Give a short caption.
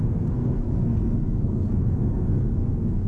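Cabin sound of a 2013 Volkswagen Passat's 2.0 TDI four-cylinder turbodiesel and road rumble on the move.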